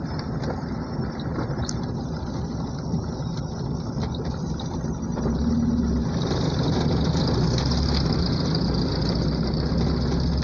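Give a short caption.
Car driving on a dirt road, heard from inside the cabin.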